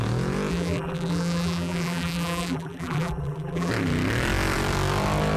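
Off-road race truck engine revving hard, its pitch rising and falling several times as the throttle is lifted and reapplied over the rough track, with a short lift about two and a half seconds in. Revs are then held high until the sound drops away near the end.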